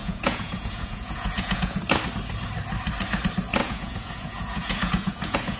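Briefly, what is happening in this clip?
Hand-cranked steel pasta roller turning as dough is rolled through it: a continuous low gear rattle.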